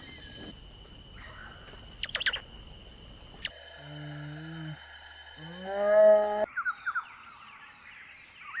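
A string of animal calls spliced from different recordings: a few quick high chirping sweeps, then a low moaning call, then a louder call that rises in pitch about five and a half seconds in, followed by a run of short bird-like chirps.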